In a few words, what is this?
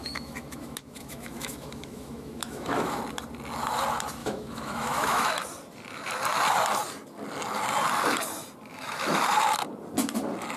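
toy car motor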